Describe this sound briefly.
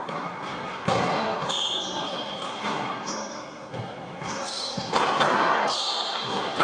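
Squash rally.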